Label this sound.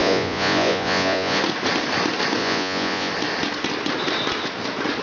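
crowd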